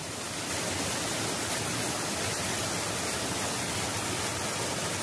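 Water gushing out of an opening in a stone wall and cascading over boulders: a loud, steady rush of splashing water close to the microphone.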